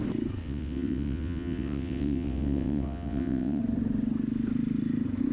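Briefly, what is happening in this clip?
Honda GX270 single-cylinder four-stroke engine of a go-kart running under way, its pitch rising and falling with the throttle.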